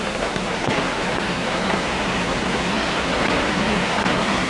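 Old optical film soundtrack noise: a steady hiss and low hum with scattered crackles and pops, the sharpest about a second in.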